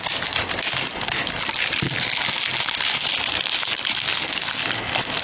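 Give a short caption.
Thin plastic shrink-wrap crinkling and crackling as it is peeled and torn off a Blu-ray case.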